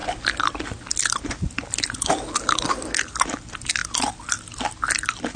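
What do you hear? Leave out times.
Close-up chewing of soft sugar-coated Fini gummy jelly candy: irregular wet, squishy mouth clicks and smacks, recorded close to a binaural microphone.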